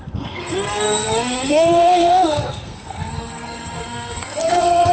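Small radio-controlled speedboat's motor whining as it is throttled up about half a second in, rising in pitch, holding briefly, then falling away; a second shorter burst of throttle rises and drops near the end.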